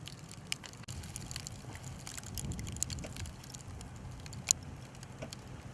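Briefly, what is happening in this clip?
Snowstorm wind.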